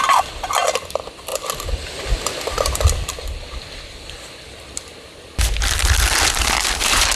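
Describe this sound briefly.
Cooking at a small wood-burning twig stove. A metal ladle skims a steel pot of meat broth, with quick runs of sharp metal taps from it knocking the pot, and water is poured from a bottle into the pot.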